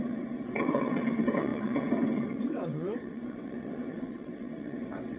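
People talking: speech, mostly from the clip being played back, with a short "thank you" at the start.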